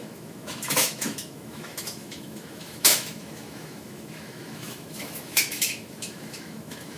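Scattered knocks, clicks and light clatter of things being handled inside the cabinet under a kitchen sink, around the garbage disposal. The sharpest knock comes a little over two and a half seconds in.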